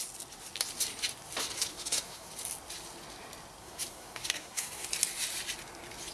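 Plastic blister packaging of a CR1620 coin-cell battery crackling and clicking as gloved hands tear it open, with irregular small clicks from handling.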